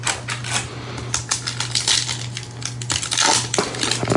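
Foil trading-card pack wrapper crinkling and tearing as it is handled and ripped open by hand: a run of scattered crackles, loudest about three and a half seconds in.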